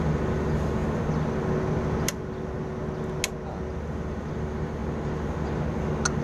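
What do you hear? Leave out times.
Restored washing-machine wash motor running on a test hookup with a steady electric hum. A few light clicks come from handling the wiring.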